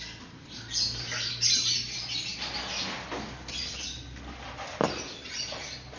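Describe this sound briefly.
Caged cucak jenggot bulbuls fluttering their wings in short irregular bursts, with a few sharp clicks against the wire cage.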